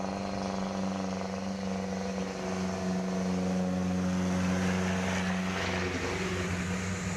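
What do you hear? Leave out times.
Heavy vehicles and motorbikes drive past one after another, engines running and growing louder as each one passes.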